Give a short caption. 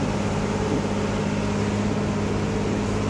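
Bus engine running at a steady cruise inside the cabin, a low drone with several held tones, over an even hiss of tyres on the wet road and rain.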